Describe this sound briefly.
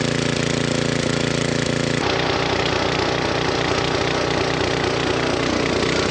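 Small engine running steadily, lubricated with EP80W gear oil instead of engine oil.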